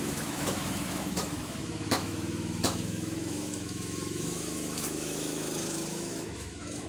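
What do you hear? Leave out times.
An engine running steadily.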